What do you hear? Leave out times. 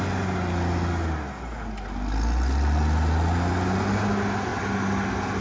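Caterpillar D6R XL bulldozer's diesel engine running steadily under load while pushing soil.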